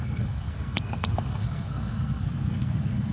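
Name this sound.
insects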